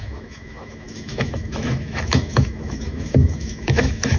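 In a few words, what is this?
space heater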